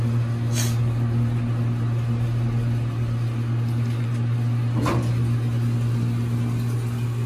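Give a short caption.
Passenger elevator running.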